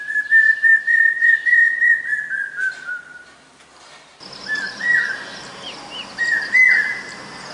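Common hawk cuckoo calling: first a quick run of whistled notes that climbs slightly and then falls away, then, after a short pause, repeated three-note "brain-fever" phrases, each pitched a little higher than the last. A steady high hiss comes in at the same time as the three-note phrases.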